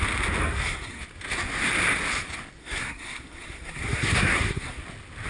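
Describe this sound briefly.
Rushing wind and snow noise on a helmet-mounted camera, swelling several times into louder swishes.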